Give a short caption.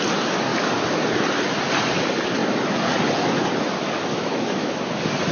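Small waves washing up on a beach.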